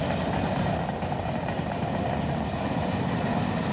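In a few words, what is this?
freight train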